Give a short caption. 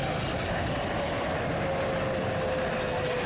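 Jet engines of a taxiing Boeing 747 freighter running at idle, a steady rumble with a hum.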